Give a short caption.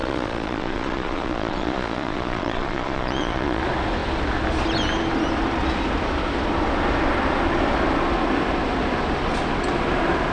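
Jet engines of an Airbus A350-900 (Rolls-Royce Trent XWB) running as it lands and rolls out on the runway.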